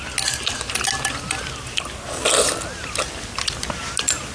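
People eating a soft jackfruit and coconut milk dessert with metal spoons from ceramic bowls: scattered small clicks of spoon on bowl and close mouth sounds of chewing, with a louder eating noise about two and a half seconds in.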